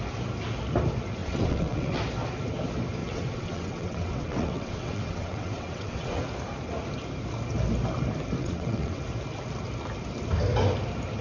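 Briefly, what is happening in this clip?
Running water, steady throughout, with a few short knocks and clatters.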